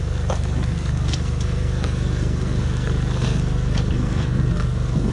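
Boat's outboard motor running steadily at low revs, with a few faint clicks and knocks over it.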